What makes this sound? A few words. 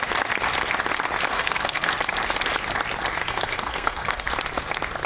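audience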